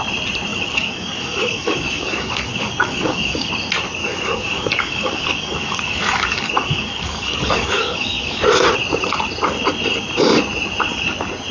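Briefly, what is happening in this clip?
Steady, high-pitched chirring of night insects such as crickets. Over it come a handful of short, louder eating noises from someone eating rice by hand.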